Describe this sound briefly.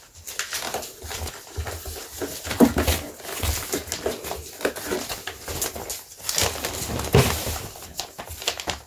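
Newspaper rustling and crinkling under Kromfohrländer puppies moving about and chewing on it.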